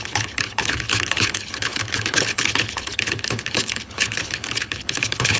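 A metal fork beating eggs and milk in a bowl: rapid, irregular clicking and tapping as the tines strike the bowl's sides and bottom.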